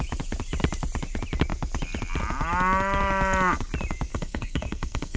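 A cow mooing once: one long call that rises at first, then holds and cuts off sharply, about two and a half seconds in. Under it runs a fast, even clicking.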